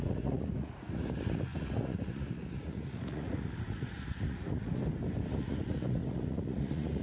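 Steady, loud, low roaring rush at the active lava lake of Erta Ale volcano, with wind buffeting the microphone and a few faint cracks.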